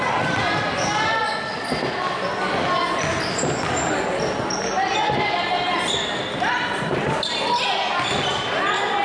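A basketball bouncing on a hardwood gym floor with short knocks, along with brief high sneaker squeaks and voices calling out, all echoing in the gym.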